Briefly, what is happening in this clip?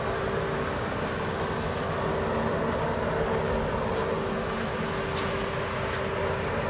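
Steady drone of machinery with a constant humming tone over a low rumble.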